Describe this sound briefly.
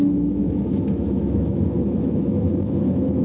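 Airbus A320neo jet engines at takeoff power, heard from inside the cabin over the wing during the takeoff roll.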